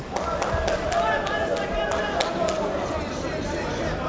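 Steady crowd murmur in an arena, with a string of sharp slaps a few times a second as two freestyle wrestlers hand-fight, slapping at each other's hands and arms.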